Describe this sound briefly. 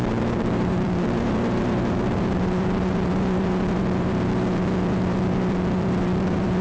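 O.S. 46 AX two-stroke nitro glow engine of an RC plane, heard close up through the plane's onboard FPV camera microphone.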